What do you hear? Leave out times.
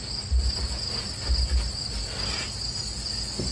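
Crickets trilling in a steady, high-pitched chorus. A few soft knocks and low thumps break in.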